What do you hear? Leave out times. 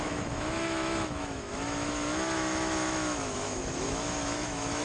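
Winged dirt sprint car's 410 V8 engine at racing speed, heard onboard, its pitch rising and falling over and over as the driver works the throttle through the turns, over the rush of wind and dirt.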